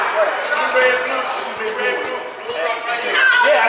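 Mixed voices and chatter in a large gymnasium hall, with one louder voice calling out about three and a half seconds in.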